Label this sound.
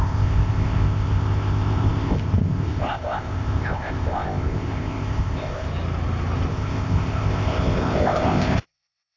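police siren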